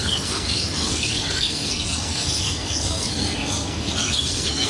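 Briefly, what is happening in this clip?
A flock of lories giving dense, overlapping high-pitched squeals and chatter, many short calls at once.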